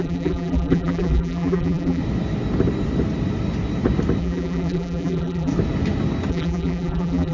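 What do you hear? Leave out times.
Airbus A321 cabin noise while taxiing: a steady low rumble from the engines and the wheels rolling over the taxiway, with a faint steady high whine and occasional light bumps.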